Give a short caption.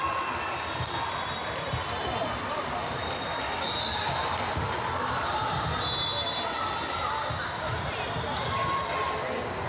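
Volleyball play in a large sports hall: a ball being hit and bouncing on the hardwood court, with players' and spectators' voices all through, everything echoing in the hall.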